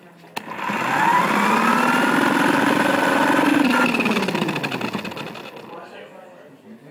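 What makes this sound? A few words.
RC car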